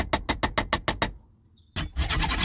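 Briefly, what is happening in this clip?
Metalworking at a bench vise: three runs of rapid, evenly spaced strokes on a small steel part.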